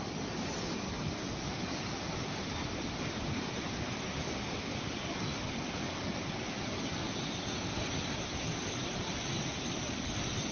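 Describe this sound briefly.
Randha Falls, a large river waterfall pouring over basalt rock into a gorge, rushing steadily as one even, unbroken noise of falling water.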